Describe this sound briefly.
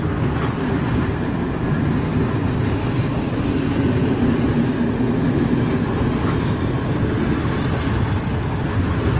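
Freight train of open-top gondola coal wagons rolling slowly past: a steady rumble of steel wheels on rail with the clickety-clack of wheelsets over rail joints, and a faint high wheel squeal now and then.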